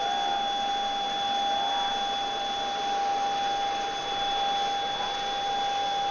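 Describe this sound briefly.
A jet aircraft engine running, a loud, steady whine with fixed high tones over a rushing noise.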